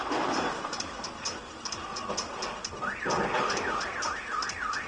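A car alarm starts about two and a half seconds in, a fast warbling tone sweeping up and down, over a rapid steady ticking and low traffic noise.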